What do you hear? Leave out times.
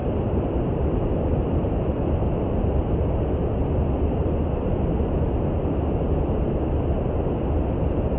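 Brown noise: a steady, even rumbling hiss weighted toward the low end, with no changes.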